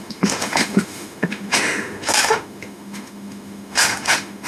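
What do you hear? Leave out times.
Kitten eating dry kibble from a plastic bowl: irregular crunches and clicks over a faint steady hum.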